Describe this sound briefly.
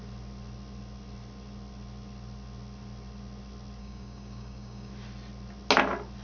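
Steady low hum with a few sharp clacks of a hand tool and small parts being set down on a hard work table.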